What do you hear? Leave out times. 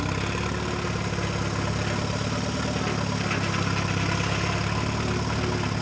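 Allis-Chalmers WD tractor's four-cylinder engine running steadily while pulling a box blade.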